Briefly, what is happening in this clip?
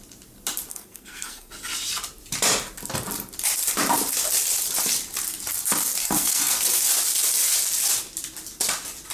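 Handling of a CD case and its packaging: scattered plastic clicks and knocks.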